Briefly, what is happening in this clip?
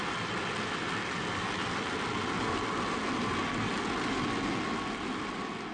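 Boeing 787's GEnx-1B jet engines running during the landing rollout on a soaked runway.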